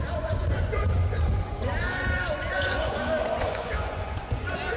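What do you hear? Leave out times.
Basketballs bouncing on a hardwood court during a practice drill, a steady stream of thuds, with voices calling out over them.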